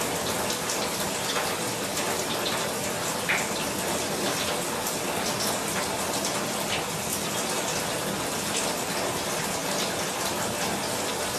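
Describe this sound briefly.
Rainwater running and splashing down a cup-style rain chain in a rain shower, with steady rain and scattered drips.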